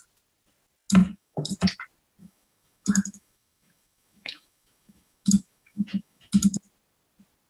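Computer clicking: a dozen or so short, sharp clicks in small clusters of one to three, spread over several seconds, like someone searching through files on a computer.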